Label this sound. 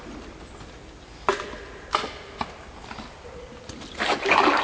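canoe paddle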